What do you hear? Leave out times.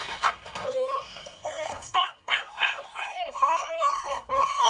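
Doberman pinscher puppies whining and crying in their wire crate, protesting being shut in for the night. A long falling whine ends the first moment.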